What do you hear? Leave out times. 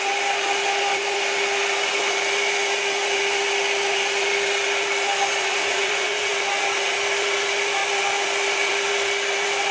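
CNC router spindle running with a steady whine as its bit carves a floral relief into a wooden board, the cutter rasping through the wood.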